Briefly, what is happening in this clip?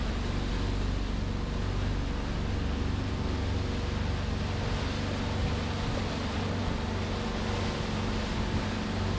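Boat engine running at a steady drone while under way, over a steady rushing of water and wind.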